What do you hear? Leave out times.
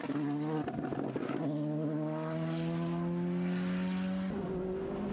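VW Polo GTI R5 rally car's turbocharged 1.6-litre four-cylinder engine at full stage pace, its revs climbing and dropping through gear changes and lifts.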